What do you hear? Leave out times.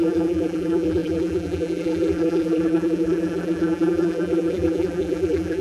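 DJI Phantom quadcopter's motors and propellers running, heard from the camera on the drone: a loud, steady whine with a slight waver in pitch.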